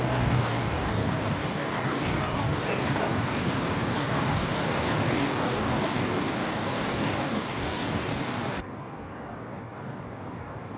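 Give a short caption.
Heritage train of wooden passenger carriages rolling over a rail bridge, a steady rumble of wheels and running gear.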